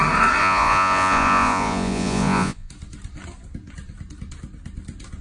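A wet cat being bathed gives a long, loud, drawn-out yowl, rising in pitch and then breaking off. After that come quieter scattered soft ticks.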